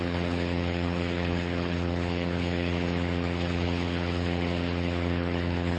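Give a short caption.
Cessna 182's six-cylinder piston engine and propeller running at steady power as the plane climbs. It is a continuous drone with air rushing over an outside microphone.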